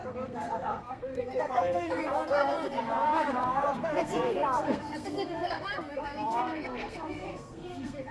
Club de la Fuerza Aerea, Montevideo, Uruguay - lisiane cumple 80
It´s Lisianes 80st birthday her guests are arriving.
28 March 2011